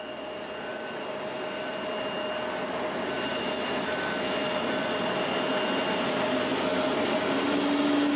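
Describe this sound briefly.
Boeing 787 jet engines running, growing steadily louder.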